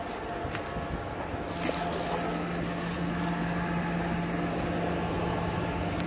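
A steady low mechanical hum that sets in about one and a half seconds in, over rumbling wind noise on the microphone, with a few sharp clicks from the phone being handled.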